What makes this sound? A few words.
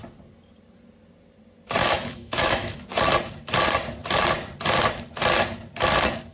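ratchet wrench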